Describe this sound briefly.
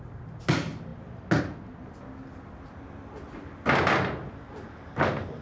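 A basketball bouncing on a hard tiled court: eight separate thuds at uneven intervals.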